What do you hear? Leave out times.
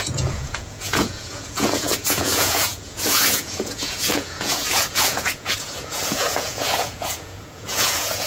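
Scissors cutting into the fabric of a Wellensteyn Schneezauber winter jacket.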